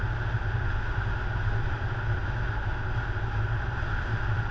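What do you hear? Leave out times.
Steady rumble of a car driving at road speed on asphalt: wind and tyre noise with the engine underneath, picked up by a camera mounted on the car.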